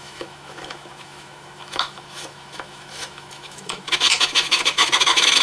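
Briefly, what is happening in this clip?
A hand chisel paring and scraping the edge of a plywood panel: light scattered ticks and scrapes.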